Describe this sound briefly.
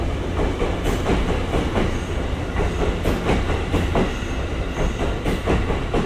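E257 series electric train passing close by along a station platform.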